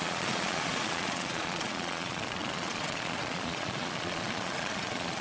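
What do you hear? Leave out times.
Steady rush of surf and churning sea water.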